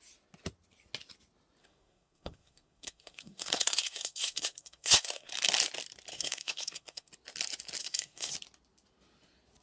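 Foil wrapper of a Magic: The Gathering booster pack being torn open and crinkled: a loud crackle of about five seconds starting about three seconds in, after a few light taps.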